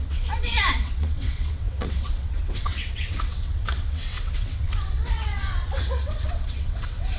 蛤板灣, Hsiao Liouciou Island - Birds singing
Birds singing
Binaural recordings
Sony PCM D100+ Soundman OKM II
Pingtung County, Taiwan, 2 November